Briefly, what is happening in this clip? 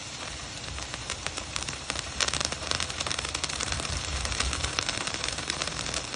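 Chopped red onion, red pepper and dill sizzling and crackling in a hot frying pan.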